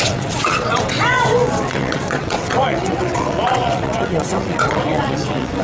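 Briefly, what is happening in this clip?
Sharp pops of pickleball paddles striking a hard plastic ball, coming irregularly throughout as a doubles rally is played and hits carry from neighbouring courts. People's voices chatter in between.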